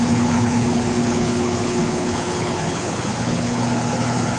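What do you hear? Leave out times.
Reef aquarium equipment (pump and filtration) running: a steady low electrical hum with a light hiss.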